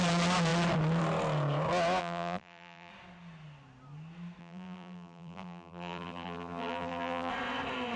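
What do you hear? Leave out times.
Rally cars at full throttle on a special stage, engines revving up and dropping back through gear changes as each approaches and passes close by. Several passes build to loud peaks, with the sound cutting off abruptly between some of them.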